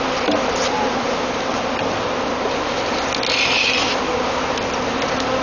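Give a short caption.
Steady hum of a crowd of honey bees flying around a newly installed hive.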